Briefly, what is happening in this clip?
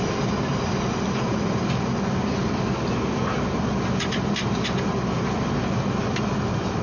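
Inside the carriage of a Class 350 electric multiple unit running slowly into a terminus platform: a steady low hum and rumble.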